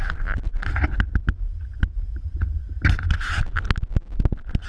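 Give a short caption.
Small quadcopter's motors and propellers buzzing with a steady whine, heard through a GoPro mounted on the craft. Heavy rumbling buffeting on the microphone and many sharp knocks and clicks run through it.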